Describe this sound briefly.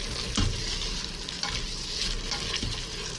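Onions and strips of meat sizzling in an Instant Pot's stainless steel inner pot, a steady frying hiss.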